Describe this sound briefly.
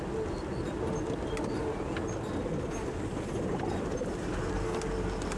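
Heard from inside a minibus driving on an unpaved, bumpy dirt road: the engine drones steadily while the body rattles and knocks over the ruts.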